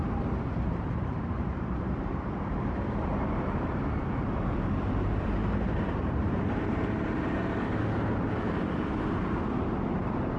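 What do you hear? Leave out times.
Jet engines of a Boeing 787 Dreamliner rolling out on the runway after touchdown.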